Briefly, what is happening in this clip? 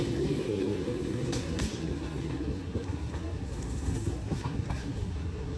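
Passenger coaches of a train rolling past on the rails: a steady low rumble with wheels clicking over the rail joints.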